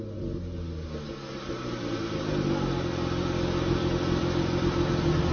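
2015 Dodge Challenger SXT's 3.6-litre V6 running through a Flowmaster American Thunder exhaust, heard at the tailpipes. The pitch falls as the revs drop back near the start, then a steady exhaust drone holds and grows slightly louder from about one and a half seconds in.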